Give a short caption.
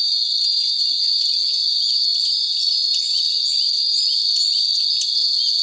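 A steady chorus of insects droning high and loud, with Japanese wind bells (fūrin) tinkling here and there.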